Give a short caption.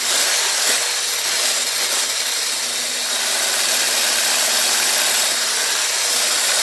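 Electric hand blender with a whisk attachment running steadily, whisking a liquid cake batter in a tall plastic beaker.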